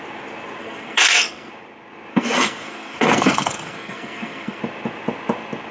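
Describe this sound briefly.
Metal clattering on a workbench as chainsaw parts and tools are handled.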